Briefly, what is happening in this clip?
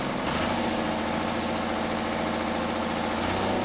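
Oliver 770 tractor's six-cylinder engine running steadily.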